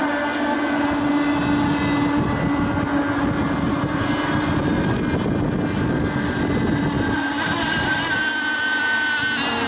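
Several radio-controlled racing powerboats' small engines running flat out together, a steady high-pitched whine. Near the end the pitches shift and one bends as a boat passes close by.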